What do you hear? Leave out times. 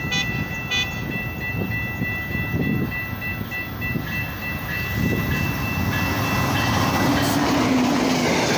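Amtrak Hiawatha passenger train passing over a grade crossing.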